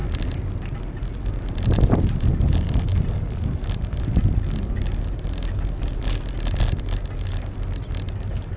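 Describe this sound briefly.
Riding a bicycle over pavement: wind rumbling on the microphone over steady tyre and road noise, with a few sharp knocks and rattles spread through as the bike rolls over bumps and cracks.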